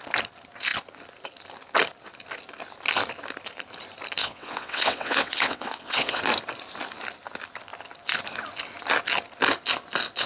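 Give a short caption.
Close-miked mouth sounds of eating rice and curry by hand: irregular wet chewing, smacking and crunching clicks.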